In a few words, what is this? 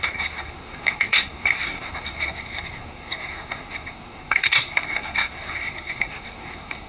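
paper punch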